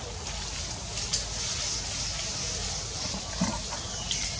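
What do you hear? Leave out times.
Tropical forest ambience.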